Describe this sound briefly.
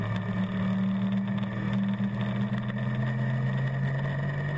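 Motorcycle engine running at track speed, its pitch climbing and falling with throttle and gear changes.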